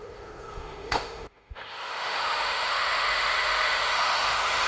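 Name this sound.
electric drill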